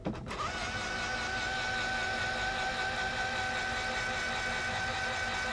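Eco LLC 8-inch 12 V DC linear actuator running on the bench with no load: a click, then its electric motor and screw drive start and run with a steady whine as the rod retracts.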